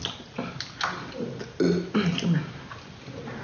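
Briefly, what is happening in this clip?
Close-up mouth noises of eating seafood-boil crab legs: sucking and slurping sauce and meat off the shells, with wet lip smacks.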